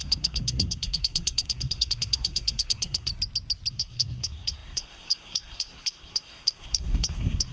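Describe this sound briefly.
Lovebird chattering.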